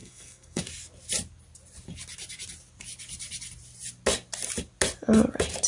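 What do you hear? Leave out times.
A block eraser rubbing pencil lines off printer paper in quick back-and-forth strokes.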